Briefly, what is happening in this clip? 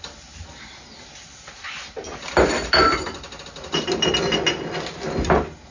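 Kitchen counter handling noises.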